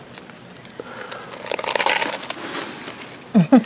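A short burst of crinkling and rustling about two seconds in, then a brief voice near the end.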